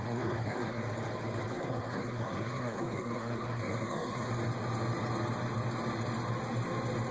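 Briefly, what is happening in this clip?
Chevrolet El Camino SS's 396 big-block V8 idling steadily, heard close over the open engine bay.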